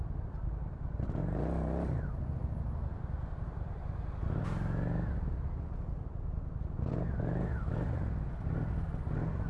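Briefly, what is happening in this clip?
Motorcycle engine running under a steady low rumble, revving up briefly several times as the bike moves off and rolls through slow traffic.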